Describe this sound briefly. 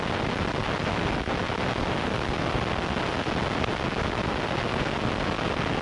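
Steady, loud rushing noise with no pitch to it.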